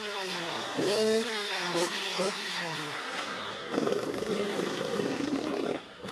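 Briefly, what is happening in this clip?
Small youth motocross bikes revving with a high two-stroke buzz.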